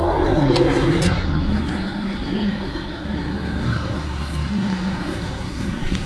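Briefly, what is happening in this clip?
A motor vehicle's engine running.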